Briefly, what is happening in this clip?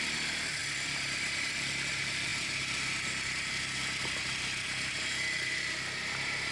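Quad bike (ATV) engine running while being ridden, heard close up from on board, its pitch rising and falling as the throttle is worked.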